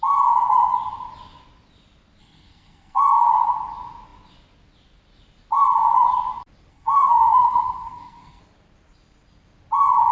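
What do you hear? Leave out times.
A local-strain zebra dove (perkutut) cooing in a steady cycle.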